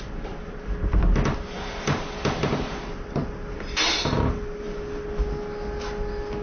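Footsteps and light knocks as a person walks across a tatami room. About four seconds in there is a brief swish, the loudest sound. Right after it a steady hum sets in.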